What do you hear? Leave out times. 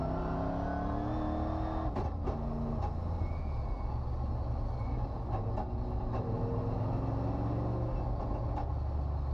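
IROC Camaro race car's engine heard from inside the caged cabin under hard acceleration, pitch climbing in long pulls.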